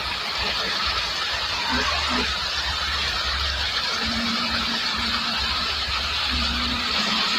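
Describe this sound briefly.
Pork, eggplant and okra in a coconut-milk sauce simmering in a wok, a steady bubbling hiss.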